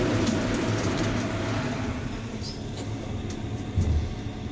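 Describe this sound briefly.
Otis Gen2 gearless traction lift: the car doors slide shut and the car moves off.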